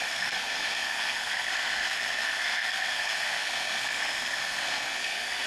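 Steady, even hiss of wind and rolling noise on the microphone of a camera carried on a bicycle, riding along a wooden boardwalk.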